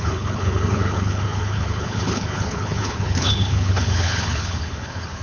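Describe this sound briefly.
Auto-rickshaw's small engine running through city traffic, its note rising and falling with the throttle over steady road noise, with a few short higher-pitched sounds from the traffic.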